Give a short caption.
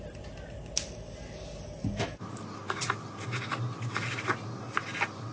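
Chef's knife dicing a tomato on a bamboo cutting board.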